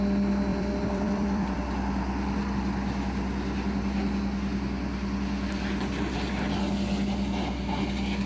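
A vehicle engine idling, a steady hum with one constant tone over an even noise bed.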